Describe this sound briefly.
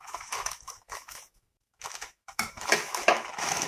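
Scissors cutting through a plastic courier mailer bag: a run of short, crisp snips with the plastic crinkling.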